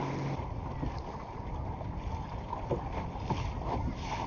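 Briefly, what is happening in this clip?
Wind on the microphone and water slapping against the hull of a small boat under way on a choppy lake.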